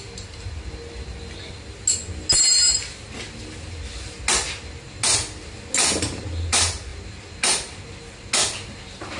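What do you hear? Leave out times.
Hand-tool work on a motorcycle.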